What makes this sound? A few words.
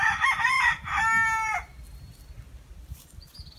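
rooster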